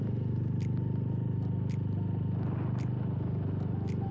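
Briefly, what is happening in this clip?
Motorcycle engine running steadily while the bike cruises along a road.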